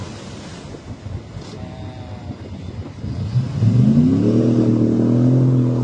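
Off-road SUV engine working in deep mud and water, with the splashing and churning of the tyres. About three seconds in, the revs climb and are held high and steady as it pushes through.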